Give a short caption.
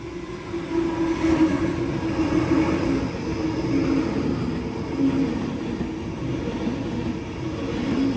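Waratah double-deck electric train running close past.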